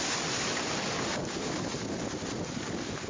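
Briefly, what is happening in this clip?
Wind rushing over the microphone of a camera moving at skiing speed, mixed with the hiss and scrape of skis on packed snow. It is a continuous loud noise that briefly eases and surges a few times.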